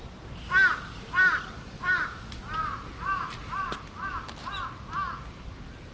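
A crow cawing nine times in a row, the first three calls loudest and about two-thirds of a second apart, the rest softer and quicker.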